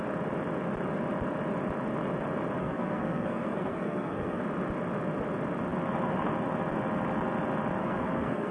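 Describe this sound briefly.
Fresh Breeze Monster paramotor engine running steadily in flight. It is a continuous, even drone that holds a constant pitch, with no change in throttle.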